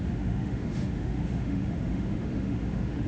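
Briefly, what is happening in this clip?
Steady cabin noise of a Boeing 737-800 on its descent, heard from inside the cabin: a low, even rumble of airflow and its CFM56-7B jet engines, with faint steady engine tones above it.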